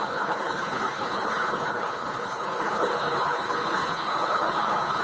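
Wood lathe running steadily with a black walnut platter spinning on it: a constant whir and hiss with a faint hum.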